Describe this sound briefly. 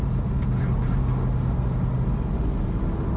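Tesla Model S Plaid on track, its electric drive motors whining under power over steady road and wind noise.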